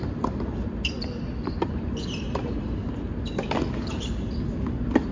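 Scattered knocks and thuds at irregular intervals, the sharpest about five seconds in, with a few short high-pitched sounds over a steady low hum.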